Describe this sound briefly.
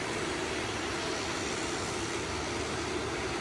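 Steady, loud engine and air noise of an aircraft heard from on board, unbroken as it flies past the cliffs and comes down towards the runway.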